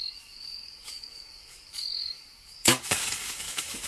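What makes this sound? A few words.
bow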